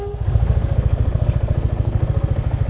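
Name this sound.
motorcycle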